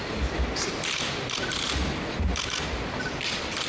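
Press cameras' shutters clicking irregularly, several in quick succession, over a steady hall noise, with a few low thumps; the loudest comes about halfway through.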